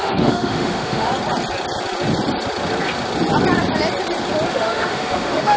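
Open-air city ambience: indistinct voices of people talking, with steady vehicle noise underneath.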